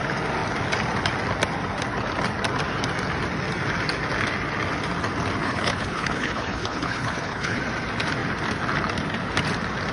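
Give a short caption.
Electric model train running on its track: the steady whir of the locomotive's motor, with many small clicks from the wheels over the rail joints.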